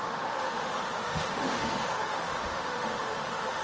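Steady, even hiss of room tone with no distinct events.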